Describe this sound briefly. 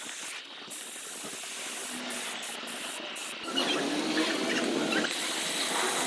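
Aerosol spray paint cans hissing in short and long bursts with brief breaks between them as paint goes onto a wall.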